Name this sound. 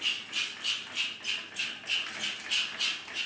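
spray bottle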